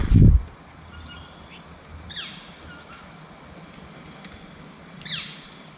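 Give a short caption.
Birds at a platform feeder tray.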